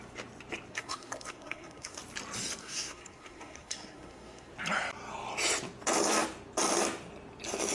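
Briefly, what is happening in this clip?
Close-miked eating of jjajangmyeon.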